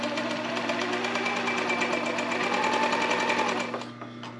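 Industrial sewing machine running a seam in liner fabric, its needle stitching at a rapid, even rate over a steady motor hum. The stitching stops about four seconds in.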